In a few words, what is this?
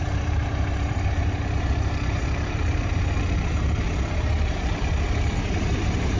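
excavator engine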